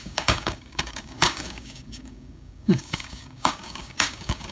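Clear plastic Blu-ray case being handled: a string of sharp plastic clicks and taps, about nine in all, the loudest about a second in, with a short pause in the middle.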